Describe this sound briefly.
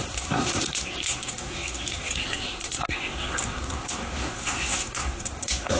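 Scattered sharp clicks and knocks of things being handled and set down.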